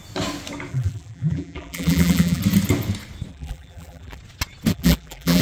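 Sewing machine running for about a second as it stitches a folded hem, followed by a few sharp clicks near the end.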